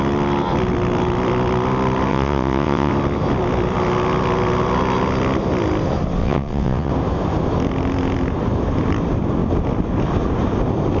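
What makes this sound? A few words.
dirt bike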